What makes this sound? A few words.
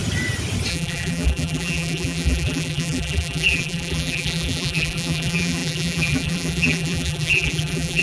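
bird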